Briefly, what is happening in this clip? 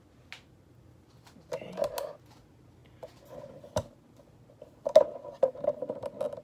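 Rustling and rubbing of satin fabric being handled, with scattered light clicks and taps.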